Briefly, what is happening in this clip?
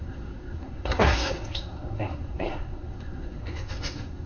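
Scattered knocks and thuds of things being handled in a small room, over a steady low hum.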